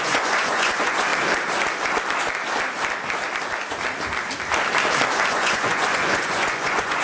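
A crowd applauding, the clapping breaking out all at once and then holding steady as a dense patter of many hands.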